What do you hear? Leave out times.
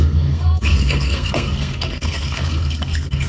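Tap water running and dripping into a plastic bottle, with several sharp knocks of the bottle being handled and shaken, over a steady low hum.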